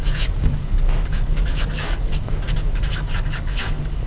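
Marker pen writing on a white board: a run of faint, short, irregular strokes with brief pauses between them, over a faint steady low hum.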